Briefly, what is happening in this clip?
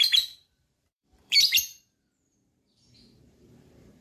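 Lovebird 'ngekek' chattering.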